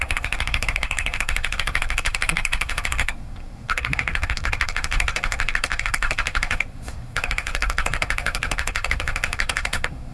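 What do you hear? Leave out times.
Typing on a Monsgeek M3W mechanical keyboard with V3 Cream Blue Pro switches and PBT keycaps.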